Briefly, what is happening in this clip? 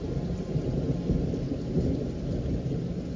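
Low rumbling noise of wind buffeting the microphone.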